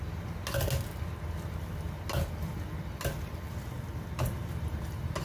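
A spoon knocking and scraping against the inside of a clay pot as cooked rice is stirred, about five sharp clicks at irregular intervals.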